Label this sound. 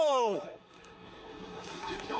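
shout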